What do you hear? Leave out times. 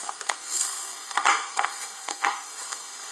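Light, scattered clicks and ticks of wires being moved about and tapped against the terminal nuts and busbars of a LiFePO4 cell pack, about a dozen in all.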